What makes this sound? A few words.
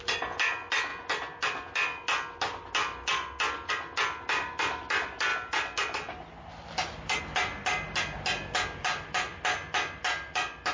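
hammer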